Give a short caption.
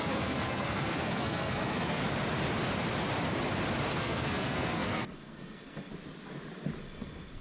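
Steady rushing water, an even hiss with no pauses.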